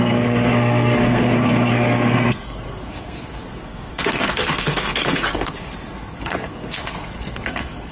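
Microwave oven running with a steady hum that cuts off abruptly about two and a half seconds in. Then comes a dense run of plastic clicks and crackles as the screw cap is twisted off a plastic bottle, followed by a few lighter clicks.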